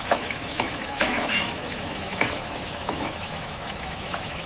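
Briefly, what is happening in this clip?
Slices of long eggplant sizzling steadily as they fry in oil in a wok, with a spatula scraping and clacking against the pan now and then.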